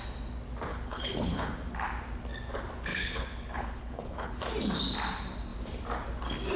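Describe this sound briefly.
A long table tennis rally heard faintly: a celluloid-bright ping of the ball struck by rubber paddles and bouncing on the table.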